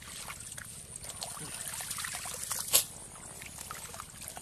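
Hands squelching and groping in wet mud and shallow muddy water, with faint small splashes and drips, and one sharp click about three seconds in.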